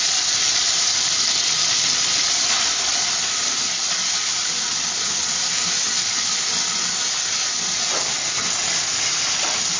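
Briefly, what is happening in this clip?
Chopped onion sizzling in hot oil with ginger-garlic paste in an aluminium karahi: a steady frying hiss. A spatula stirs it now and then.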